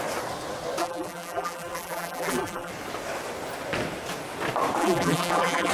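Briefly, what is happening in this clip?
Bowling alley ambience: a hubbub of background voices with scattered thuds and clatter of balls and pins from the lanes.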